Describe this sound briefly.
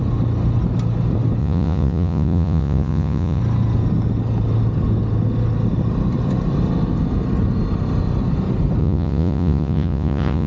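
Ducati DesertX's 937 cc L-twin engine running at a steady cruise.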